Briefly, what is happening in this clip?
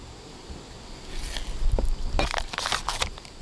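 Metal and plastic utensils clinking and knocking as they are lifted out of a cooler.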